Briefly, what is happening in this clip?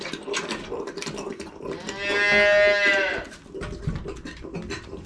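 A young calf mouthing and bumping a metal bucket: a fast run of clicks and rattles.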